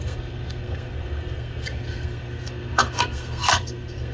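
A few light clicks and taps, three of them a little after the middle, as a small N-scale model barn is handled. A steady low hum underlies them.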